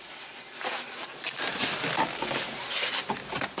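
Irregular knocks and scuffs of a small child in wellington boots climbing down the steps of a tractor cab, with a sharp knock at the very start.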